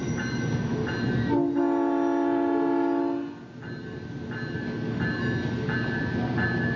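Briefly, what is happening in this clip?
Electric South Shore Line commuter train running down street trackage.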